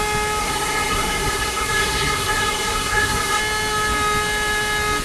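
A small hand-held wind instrument blown at the lips, holding one long steady note that stops about five seconds in.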